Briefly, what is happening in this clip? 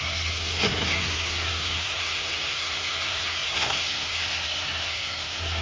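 Chopped tomatoes, onion and spices sizzling steadily in hot oil in an aluminium pot, with a couple of brief knocks as raw chicken pieces go into the pot.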